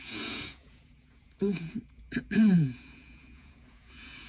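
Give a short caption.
A woman murmuring to herself while searching: two short hums.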